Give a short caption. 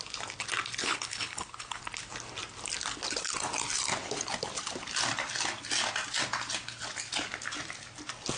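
A dog crunching and chewing dry spiral pasta snacks, with many crisp crunches coming in quick, irregular bursts.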